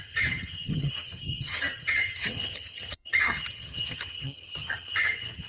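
Footsteps crunching and rustling through dry leaf litter, irregular steps, with a steady high-pitched buzz behind them. The sound cuts out completely for an instant about three seconds in.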